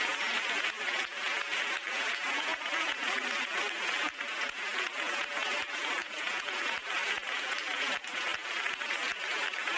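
A large audience applauding in a dense, steady ovation; it cuts off suddenly near the end.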